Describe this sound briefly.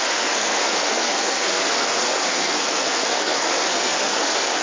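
Steady rush of a mountain creek spilling over rock ledges in a cascading waterfall and white-water rapids.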